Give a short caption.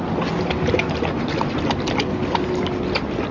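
Dense small clicks and taps: dogs' claws on a wooden deck and a golden retriever lapping water from a bowl.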